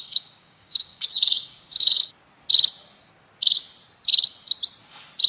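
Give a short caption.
Munia (pipit/emprit finch) lure calls.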